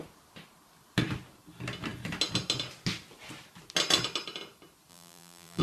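Ceramic bowl knocking and scraping against a black plastic elevated dog bowl stand as it is set in and lifted out, with several clatters in which the bowl rings briefly, and a sharp knock near the end.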